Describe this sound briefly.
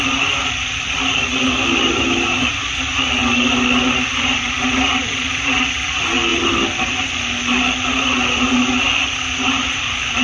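Steady forest ambience: a continuous high insect drone.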